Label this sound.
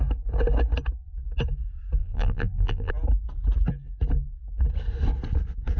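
pistol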